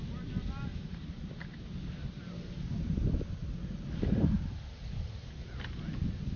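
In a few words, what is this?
wind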